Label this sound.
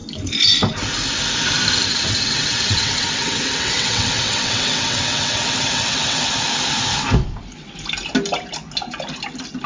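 tap water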